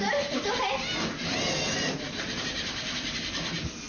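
Small LEGO robot's electric motors running as it drives through its program, with a louder steady stretch about one and a half to two seconds in. Faint children's voices in the first second.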